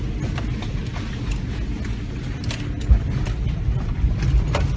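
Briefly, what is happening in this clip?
Inside the cabin of a Toyota Prado crawling along a muddy, rutted dirt track: a steady low engine and tyre rumble, with scattered clicks and knocks from the cabin as it bounces over the ruts.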